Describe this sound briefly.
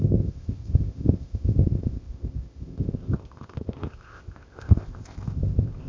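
A hiker's footsteps on a trail, an irregular series of steps with low rumbling noise on the microphone.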